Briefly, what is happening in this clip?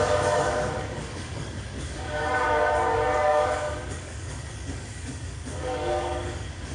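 Diesel locomotive multi-chime air horn sounding two long blasts and one short one.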